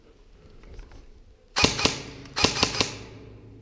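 Airsoft gun firing: a few quick shots about two seconds in, then a second short burst of three or four shots just under a second later.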